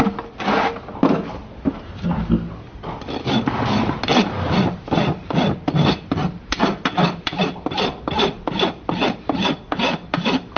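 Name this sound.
hoof rasp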